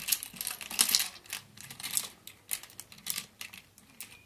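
Small makeup items being handled and rummaged through: irregular light clicks and taps with short rustling scrapes.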